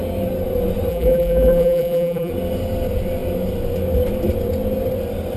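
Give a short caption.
Tigercat 1075B forwarder running, heard from inside its cab: a steady low drone with a strong mid-pitched hum that wavers slightly.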